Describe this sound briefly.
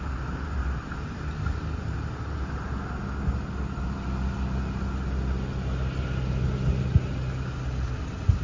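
Low, steady rumble heard from inside a stopped car in gusty thunderstorm outflow wind, with a low hum that comes and goes and a few sharp knocks.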